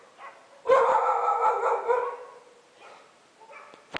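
A dog barking at night: one long, drawn-out howling bark lasting over a second, starting about a second in, then a fainter call and a sharp click near the end.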